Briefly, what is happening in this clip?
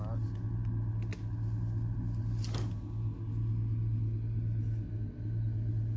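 Chevrolet Silverado pickup's engine running steadily at a low, even hum, its chain hitched to logs to drag them out. A few sharp clicks and knocks sound over it.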